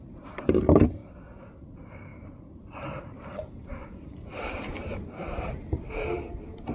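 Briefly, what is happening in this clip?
Fish-handling noises on a plastic kayak deck as a hook is worked out of a small grouper with pliers: irregular scrapes and knocks.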